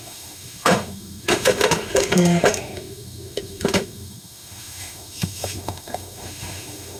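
Hard objects knocking and clattering as they are handled and set down: one sharp knock about half a second in, a quick run of clatters around two seconds, and one more knock about three and a half seconds in.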